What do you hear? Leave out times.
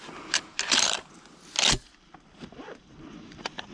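A string of sharp clicks and knocks over a light rustle.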